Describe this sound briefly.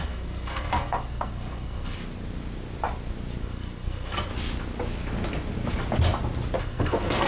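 Tecumseh LV195EA engine shroud being handled and set down onto the engine: scattered knocks and clatters.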